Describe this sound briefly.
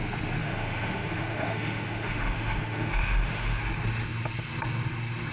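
Small powerboat under way: its motor runs steadily beneath heavy wind buffeting on the microphone and the wash of water.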